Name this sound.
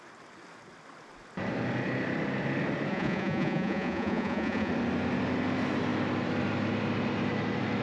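snowmobile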